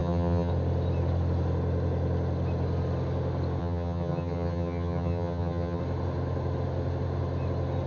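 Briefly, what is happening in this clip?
Motorboat engine running steadily at low speed, a deep even drone, as the boat backs slowly away from the dock.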